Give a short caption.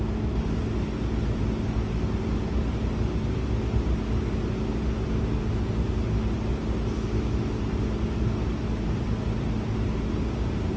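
Steady machinery noise with a constant low hum, unchanging throughout.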